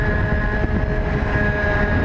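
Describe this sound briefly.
Rotax Max 125cc two-stroke kart engine heard onboard at racing speed.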